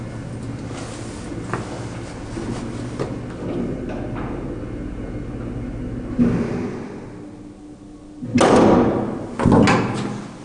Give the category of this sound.
Soundscapes > Indoors